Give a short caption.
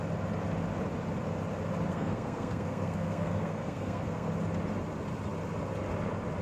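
A John Deere tractor's engine running steadily under load while it pulls and drives a Krone Big Pack square baler through a field, with a low even hum.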